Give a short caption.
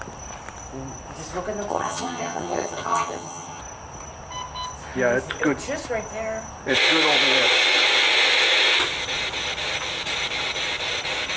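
Radio static.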